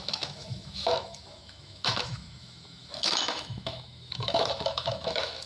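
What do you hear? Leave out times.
Irregular clicks and knocks of plastic kitchenware being handled and set down: plastic bowls, a plastic cutting board and a knife on a woven floor mat.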